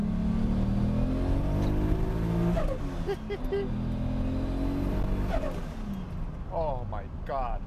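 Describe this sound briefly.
Toyota Supra's turbocharged straight-six heard from inside the cabin.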